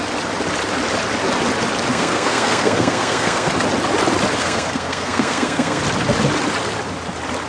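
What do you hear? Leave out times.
Rushing stream water, with a Land Rover Defender's engine running low underneath as the SUV wades and splashes through the shallow stream.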